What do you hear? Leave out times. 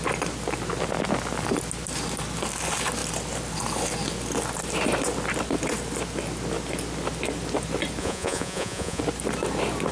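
Close-miked chewing and biting of a soft, sugar-dusted, cream-filled doughnut: moist mouth sounds with many short clicks scattered throughout.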